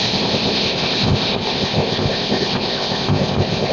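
Passenger train running at speed: a steady rumble of wheels on rails mixed with rushing air, heard through an open window of the carriage.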